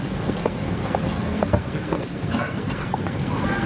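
Footsteps of several people walking on a paved sidewalk: hard shoe soles clicking irregularly over a low, steady background hum.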